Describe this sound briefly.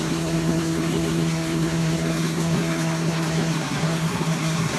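Motor of a wooden river longboat running steadily at speed, an even hum with water rushing along the hull.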